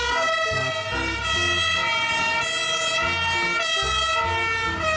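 Fire engine siren sounding: one loud, held high tone with strong overtones, wavering slightly and stepping down in pitch near the end.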